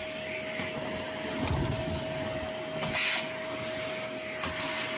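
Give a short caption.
Vacuum cleaner running steadily with a constant motor whine as its wand sucks torn wallpaper scraps off a carpet.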